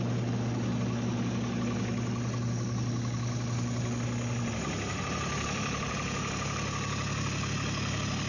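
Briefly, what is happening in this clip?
Kubota diesel engine of a Hustler 3400 ride-on mower running steadily.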